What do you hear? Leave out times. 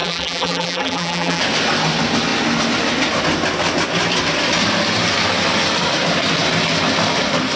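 OO gauge model tank engine pulling two model coaches around the layout: a steady running whir with fast clicking and rattling of the wheels on the track.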